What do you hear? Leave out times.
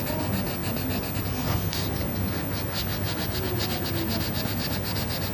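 Yellow coloured pencil scribbling on workbook paper: a quick, even run of faint back-and-forth strokes.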